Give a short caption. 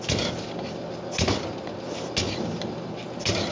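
Hand flaking of a milling machine's ground ways.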